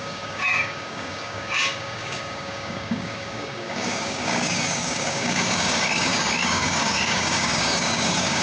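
Two sharp clicks, then a corded electric drill starting up about four seconds in and running steadily, its bit boring through the night latch's mounting hole into the steel gate for a fixing screw.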